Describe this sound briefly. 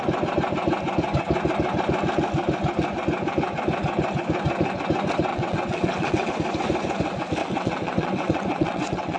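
Small boat engine running steadily at an even speed.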